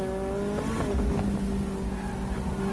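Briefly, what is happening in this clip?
2016 McLaren 675LT Spider's twin-turbo V8 pulling hard on a track lap, its note climbing through the revs and breaking at gear changes.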